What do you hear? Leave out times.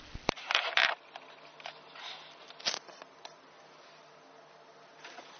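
Scattered sharp clicks and a few short scraping rustles over low background noise.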